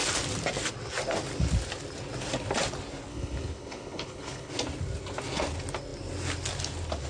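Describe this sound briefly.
Handling of a folding aluminium picnic table's metal frame: scattered clicks and knocks from its legs and braces, with shuffling noises between them.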